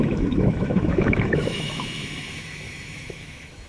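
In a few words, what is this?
scuba regulator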